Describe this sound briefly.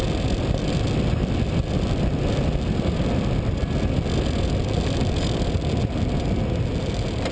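Rumbling road and wind noise from a vehicle rolling over cracked asphalt.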